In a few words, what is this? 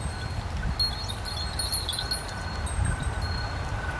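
diesel locomotive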